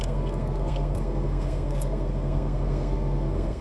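Steady low drone of a car cabin on the move, with faint scattered clicks and rustles from a phone being handled. The drone cuts off abruptly near the end.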